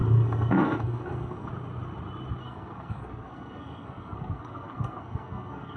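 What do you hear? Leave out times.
Plastic knocks, scrapes and clatter as a plastic ride-on toy car is handled, tipped over on a tile floor and has its wheels fitted.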